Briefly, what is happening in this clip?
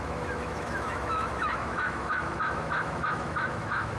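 Wild turkeys calling.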